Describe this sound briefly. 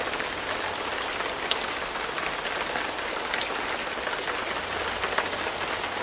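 A steady, even rain-like hiss with faint scattered crackles.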